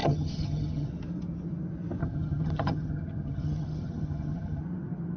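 A few sharp clicks and knocks as a Scania S450 truck's cab door is opened, over a steady low hum.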